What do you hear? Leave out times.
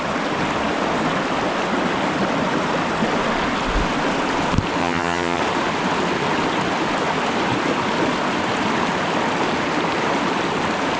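A creek rushing over a shallow rocky run, a steady hiss of running water.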